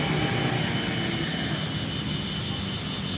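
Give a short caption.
Road traffic: a steady hum of vehicle engines passing on the surrounding streets, with a thin steady high tone above it.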